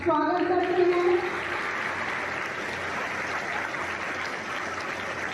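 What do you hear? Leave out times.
A large audience of schoolchildren clapping.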